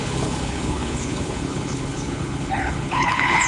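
A short animal call of a few stepped pitched notes about two and a half seconds in, over a steady low background rumble.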